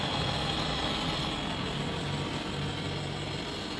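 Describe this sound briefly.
Handheld gas-canister torch burning with a steady rushing flame while brazing a refrigerator's copper pipe joint.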